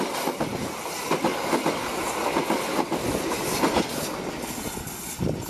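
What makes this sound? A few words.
train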